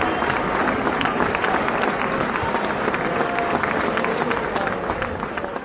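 Crowd applauding, a dense patter of many hands clapping, fading out near the end.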